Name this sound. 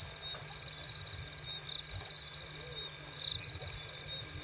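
crickets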